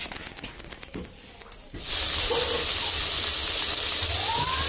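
Curry sizzling as it fries in oil in a wok: a steady hiss that starts suddenly about two seconds in, after a couple of seconds of only faint clicks.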